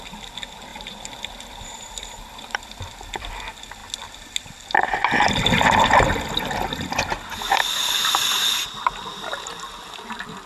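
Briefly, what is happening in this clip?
Scuba diver breathing through a regulator.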